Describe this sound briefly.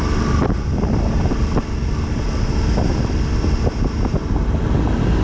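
Snowmobile engine running under way, its pitch rising and falling with the throttle, with wind buffeting the microphone and a few short knocks as the sled rides over the trail.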